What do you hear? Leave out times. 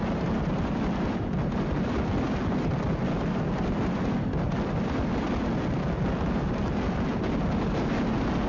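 Heavily distorted, clipped audio of a TV-logo clip run through a 'G Major 7' effect, reduced to a dense, harsh crackling roar with no clear tune or voice.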